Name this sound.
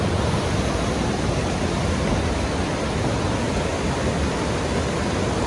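stream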